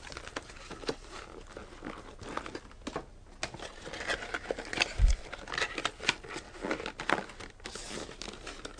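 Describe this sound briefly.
Plastic shrink wrap and foil packaging of a Bowman's Best baseball card box crinkling and tearing as the box is unwrapped and the packs are pulled out.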